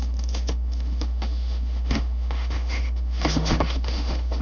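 Cardboard figure box being pried and torn open by hand, with crackling and crinkling of card and tape and scattered small clicks, and a louder rub about three and a half seconds in.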